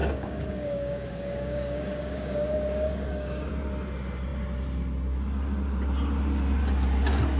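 XCMG XE135B excavator's Isuzu 4BG1 four-cylinder diesel running steadily as the machine digs and swings its bucket of soil. A thin steady whine rides over the engine through the first half, and the engine grows slightly louder toward the end.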